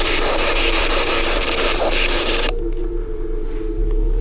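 Spirit box radio sweeping through stations: a steady rush of static with a fast, even chop, switched off suddenly about two and a half seconds in, leaving only a faint hum.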